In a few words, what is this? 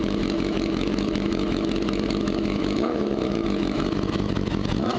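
motorcycle engine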